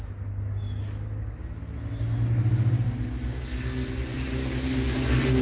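A motor engine's low rumble, growing steadily louder.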